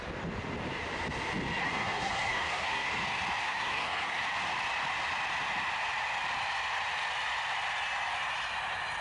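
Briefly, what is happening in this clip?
Passenger train of an electric locomotive and Corail coaches passing at speed.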